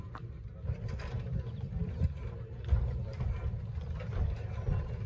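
Replica of the early steam locomotive Puffing Billy running, with the low rumble of its wheels and a stream of irregular metallic clanks from its beams and rods.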